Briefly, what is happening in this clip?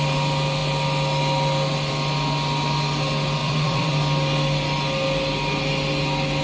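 HDPE pipe extrusion line running: a steady, loud machine hum from the extruder's drive and equipment, with a strong low drone, several constant higher tones and a hiss above.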